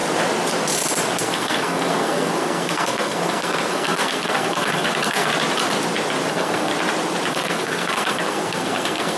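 Irregular light clicking and rattling of small hard objects being handled, in scattered clusters over a steady hiss, with one sharper click near the end.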